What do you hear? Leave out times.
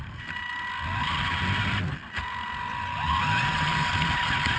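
Vaterra Twin Hammers RC truck's electric drive heard from on board: a steady high motor whine over a rough rumble of the tyres on the ground.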